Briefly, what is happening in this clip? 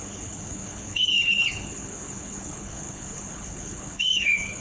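A hawk screaming.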